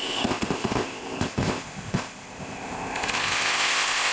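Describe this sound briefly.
Aerial firework shells bursting overhead.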